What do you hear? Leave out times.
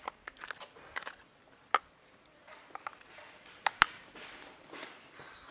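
Irregular sharp clicks and cracks with soft scuffing rustles in between, as macaques shift about and handle things on a rock.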